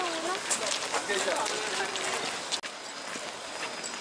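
Voices of passers-by talking outdoors, with scattered sharp clicks and knocks. The sound drops out abruptly just before three seconds in and gives way to a steadier outdoor background.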